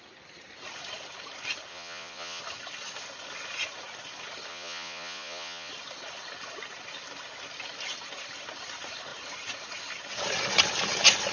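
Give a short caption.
A kitchen knife being sharpened on a wet whetstone.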